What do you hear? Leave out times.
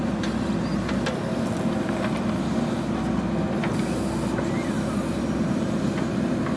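JCB 3DX Super backhoe loader's diesel engine running steadily under digging load. A few sharp knocks come through.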